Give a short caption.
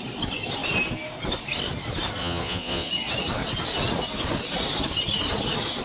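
Many birds calling at once: a dense, high-pitched chorus of chirps and screeches.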